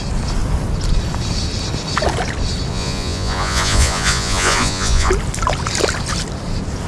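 A small hooked white bass splashing at the water's surface as it is reeled in, a flurry of short splashes in the second half.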